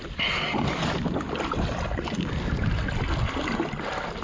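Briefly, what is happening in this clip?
Water sloshing and slapping against a jet ski's hull, with wind on the microphone and scattered knocks from handling a rod and reel while a hooked fish is played.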